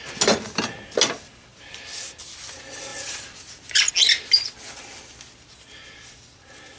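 Copper tubing with a brass fitting handled on a workbench: a few sharp metallic clinks, a soft scraping as the fitting is worked along the tube, then another quick cluster of clinks about three and a half seconds in.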